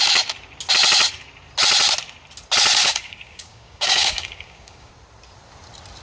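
Salient Arms GRY airsoft electric M4 (AEG) firing five short full-auto bursts over about four seconds, the gearbox cycling at a slow rate of fire on an 11.1 V LiPo that the owner finds too slow.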